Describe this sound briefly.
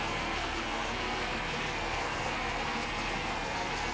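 Mercedes-Benz diesel bus engine running steadily.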